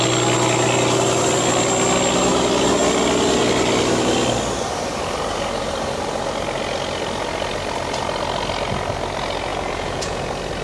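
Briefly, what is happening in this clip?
Fishing boat's marine diesel engine running hard at close range, with a high-pitched whine over the engine note.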